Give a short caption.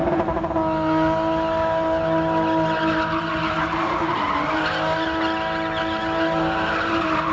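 BMW E30 spinning: its engine held steady at high revs while the rear tyres spin and screech on the tarmac.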